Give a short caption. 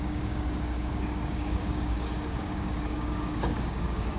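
Heavy diesel earthmoving machinery running steadily with a low rumble.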